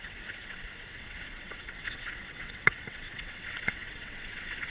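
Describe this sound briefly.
Orbea Occam mountain bike rolling over a dirt and gravel track: a steady rolling noise of tyres and bike, with sharp knocks here and there from stones and the bike rattling. The noise slowly grows louder.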